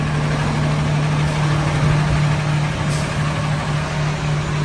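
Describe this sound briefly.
Truck engine idling steadily, a constant low hum, heard through the open driver's window.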